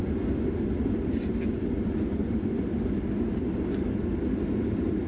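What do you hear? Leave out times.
Steady low roar heard inside the cabin of a Boeing 737 airliner during its landing rollout: engine and runway noise as the jet decelerates on the ground with spoilers raised.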